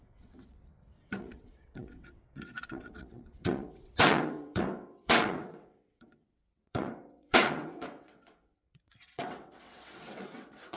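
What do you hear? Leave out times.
Irregular metal clinks and knocks from a scythe being repaired: the blade, its metal fixing ring and the wooden snath are handled and tapped together.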